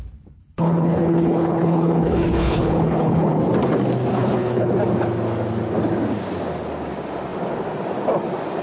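Motorboat engine running steadily, cutting in abruptly about half a second in, its pitch dropping a little about six and a half seconds in as the boat slows.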